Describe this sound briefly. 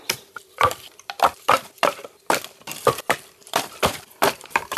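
Dry, dead sticks snapped by hand and clacking against one another as they are stacked into a pile.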